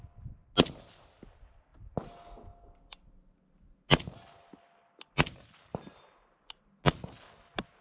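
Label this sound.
rifle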